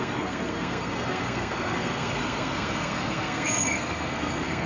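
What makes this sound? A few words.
bus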